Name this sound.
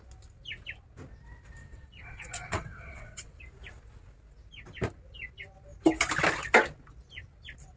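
chicken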